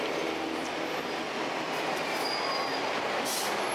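Steady, fairly loud rushing noise of passing street traffic, with a few faint high squealing tones.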